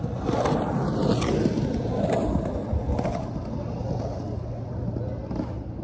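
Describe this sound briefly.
Skateboard wheels rolling on concrete as the rider pushes off and rides away.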